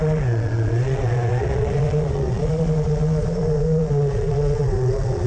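FPV racing quadcopter's brushless motors and propellers whining, the pitch wavering up and down as the throttle changes.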